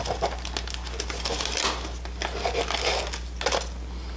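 Plastic fishing-lure packaging crinkling and crackling as a swim jig is worked out of it by hand, with two louder crackles about one and a half seconds in and just before the end, then the rustling stops.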